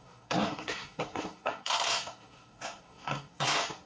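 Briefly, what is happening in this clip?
Handling of a hockey card box: a metal tin box is set down and opened and its inner box lifted out, giving many irregular clicks, taps and knocks of hands, lid and packaging.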